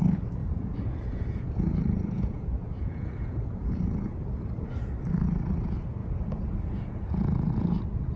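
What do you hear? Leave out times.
Domestic cat purring up close.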